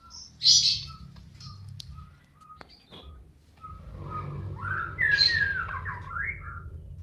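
White-rumped shama calling and singing: a sharp high chirp about half a second in, a few short repeated notes, then a run of gliding whistled phrases, the loudest part, from about five to six and a half seconds in.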